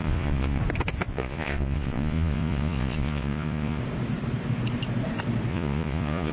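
Plastic door trim panel of a 2008 Chevrolet Tahoe being pressed back onto the door: a quick run of clicks as its retaining clips snap in, about half a second in. Later come light scattered ticks of a screwdriver driving in a panel screw. Under it all is a steady low rumble.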